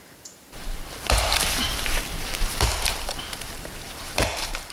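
An axe chopping into the base of a dead, hollow balsam fir. Three sharp strikes come about a second and a half apart.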